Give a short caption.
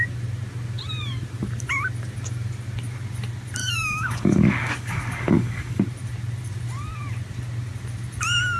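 Almost four-week-old Persian kittens mewing.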